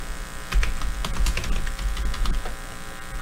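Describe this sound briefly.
Typing on a computer keyboard.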